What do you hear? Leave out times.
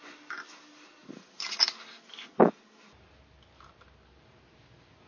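A few short clicks and knocks of glassware being handled, a glass blender jar and a drinking glass.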